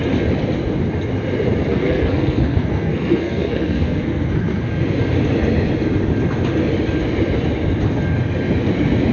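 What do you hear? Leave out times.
Freight train box wagons rolling past close by: the steady noise of steel wheels running on the rails, holding an even level throughout.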